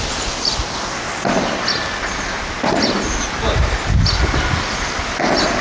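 Padel ball struck back and forth in a rally: three sharp, faint knocks of ball on racket and court, each about a second and a half or more apart.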